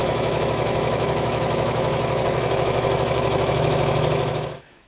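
Computerised domestic sewing machine running at a steady speed, its needle making rapid, even strokes as it quilts a line through fabric and wadding with a lengthened 3 mm stitch. The sound cuts off suddenly near the end.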